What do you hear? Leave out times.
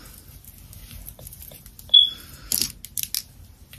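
Hands working through hair with faint rustles.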